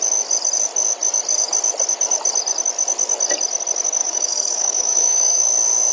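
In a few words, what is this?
insect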